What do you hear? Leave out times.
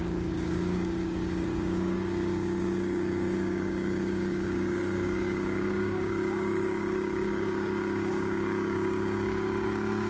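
Vintage farm tractor engine running under load as it pulls a weight-transfer sled, at a steady low pitch.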